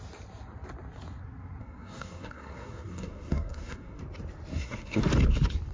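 Handling noise from a camera being moved through a vehicle's rear seating: faint rustles and small clicks, a light knock a little before three and a half seconds in, then a loud rubbing scrape for under a second near the end as it brushes against a seat.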